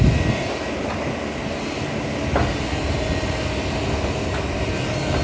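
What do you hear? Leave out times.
Kobelco SK200 hydraulic excavator's diesel engine running steadily.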